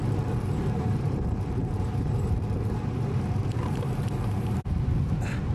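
Strong wind buffeting the microphone of a camera riding on a moving road bike: a steady, heavy rumble that breaks off for an instant about four and a half seconds in.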